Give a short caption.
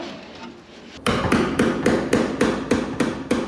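Hammer blows.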